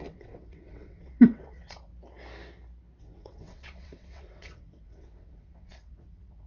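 A person chewing a mouthful of grilled spaghetti sandwich close to the microphone, with soft wet chewing and sharp mouth clicks. A brief loud sound falling in pitch comes about a second in.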